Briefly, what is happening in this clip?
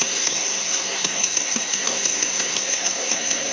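Several hammer blows knocking the hardwood table frame together.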